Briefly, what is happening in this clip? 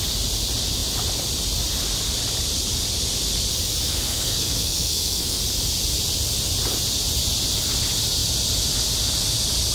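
A steady chorus of summer insects.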